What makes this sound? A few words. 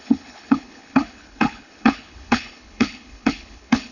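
striking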